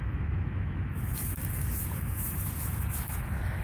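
Outdoor background noise: a steady low rumble, with faint rustling and crackles joining about a second in.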